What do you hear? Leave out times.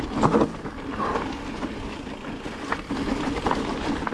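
Mountain bike rolling down a rocky singletrack: tyres grinding over loose stones and the bike rattling, with frequent knocks over bumps. The noise swells and eases in rougher and smoother stretches.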